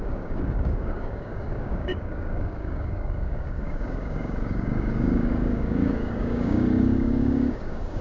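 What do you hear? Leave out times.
Hero XPulse 200 4V motorcycle's single-cylinder engine running steadily as the bike is ridden.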